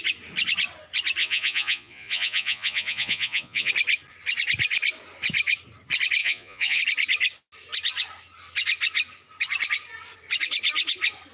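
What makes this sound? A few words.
bird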